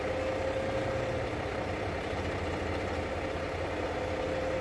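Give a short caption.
Semi truck's diesel engine idling steadily.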